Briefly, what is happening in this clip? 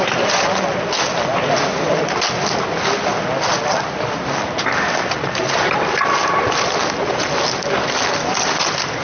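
Footsteps of a person walking across a grass lawn: many short, irregular steps.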